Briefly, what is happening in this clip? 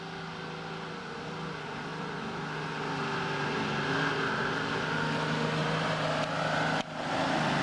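Four-wheel-drive vehicles driving off-road on a dirt track, engines running in low gear. In the first part one vehicle gets louder as it approaches.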